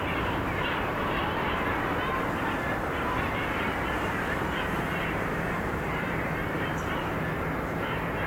Endoume, Marseille, France - Vallon des Auffes
Seagulls at twilight - ORTF with Okatava mics
By FSS Crew: Clément Lemariey & jérome Noirot- SATIS University of Provence
16 March 2012, 20:00